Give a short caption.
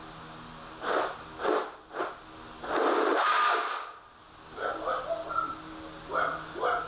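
Brushless motor in an RC hydroplane revved in a series of short throttle bursts, spinning a dry, ungreased flex shaft.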